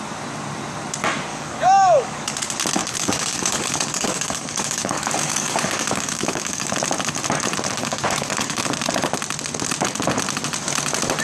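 Paintball markers firing rapid strings from several players at once: a dense, continuous patter of sharp pops that starts about two seconds in, as the point breaks out. Just before it, a brief falling tone sounds.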